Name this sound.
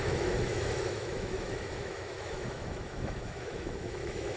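sea waves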